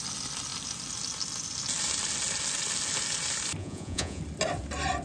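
Stuffed chicken breasts sizzling steadily in a hot cast-iron skillet. A little under four seconds in, it gives way to diced onion frying more quietly in oil, with a utensil clicking and scraping against the pan as it is stirred.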